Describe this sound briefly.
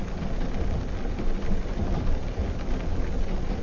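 Low rumbling noise that rises and falls unevenly, with faint scattered ticks.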